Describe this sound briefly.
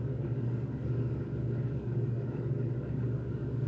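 Steady low hum of room noise with nothing standing out from it.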